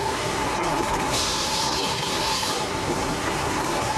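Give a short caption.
Steady hum of automated paper-roll conveying machinery, with a few steady tones.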